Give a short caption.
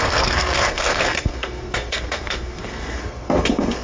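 Hand pepper mill grinding black peppercorns.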